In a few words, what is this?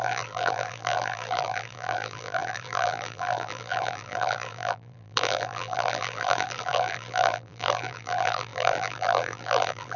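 stirring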